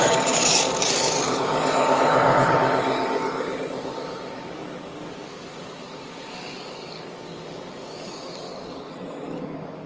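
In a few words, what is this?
model train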